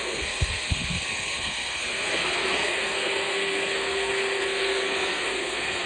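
Corded electric drill running with a steady whine into a wooden door. The motor stops briefly just after the start, with a few low knocks around half a second in, then runs steadily again and stops near the end.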